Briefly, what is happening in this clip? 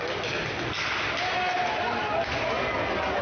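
Ice hockey arena game sound: a steady mix of voices from the crowd and players, with scattered knocks of sticks and puck.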